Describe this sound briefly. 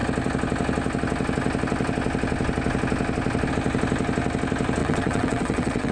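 An engine running steadily at a constant speed.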